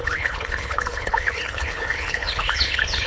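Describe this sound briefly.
Brook trickling and babbling over stones.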